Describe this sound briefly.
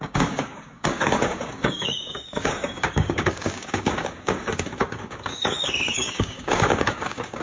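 A stash of fireworks going off uncontrolled in a house fire: a rapid, continuous string of crackling pops and bangs.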